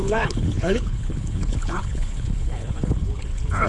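Short bursts of men's speech in Thai over a steady low rumble of wind buffeting the microphone.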